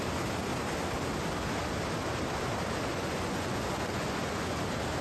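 Loud, steady rush of water from the 83-metre Montmorency Falls, heard from close above the falling water.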